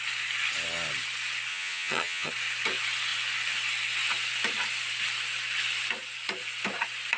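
Chunks of barilis fish dark meat with garlic and onion sizzling in hot oil in a frying pan, with a steady hiss. A metal spoon stirs through them and clinks and scrapes against the pan at irregular moments.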